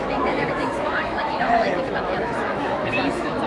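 Chatter of many overlapping voices in a crowded hall, with no single speaker standing out.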